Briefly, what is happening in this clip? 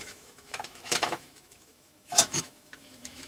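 Handling noises as tools are fetched for soldering.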